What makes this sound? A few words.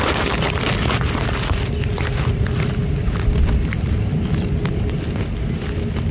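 dry grass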